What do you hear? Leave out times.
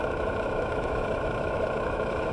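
Freshly overhauled motorcycle engine running at a steady cruise, its pitch holding even, with low wind rumble on the microphone.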